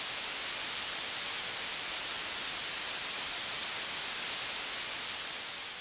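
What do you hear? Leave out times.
Television static: a steady hiss of white noise, the sound of a lost broadcast signal.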